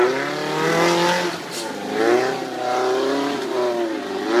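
Small off-road 4x4's engine revving hard under load as it climbs a muddy trail, its pitch rising and falling repeatedly as the throttle is worked.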